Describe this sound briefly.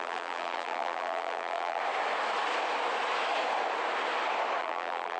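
Stainless-steel electric commuter train running past at close range: a steady noise of wheels on the rails.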